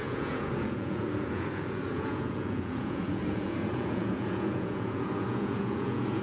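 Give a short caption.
A pack of dirt-track sport modified race cars with their engines running hard at racing speed. It is a steady, dense engine noise that swells and eases as the cars pass.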